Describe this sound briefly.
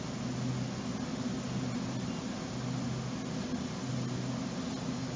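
LS Industries BSC-20 batch cylinder shot blaster running: a steady low hum under a loud, even hiss.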